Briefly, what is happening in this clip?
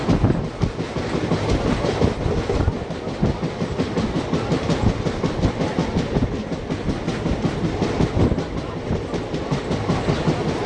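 Passenger train coaches running at speed on Indian Railways track: a steady wheel-and-rail rumble with a rapid clickety-clack of wheels over rail joints.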